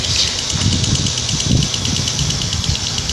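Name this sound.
wind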